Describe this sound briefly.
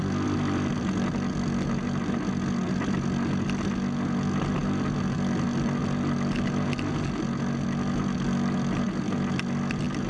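Small single-cylinder LONCIN gasoline engine driving a racing outrigger boat, running steadily at a constant pitch.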